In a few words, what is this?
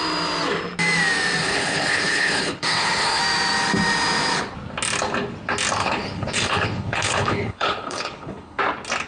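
cordless drill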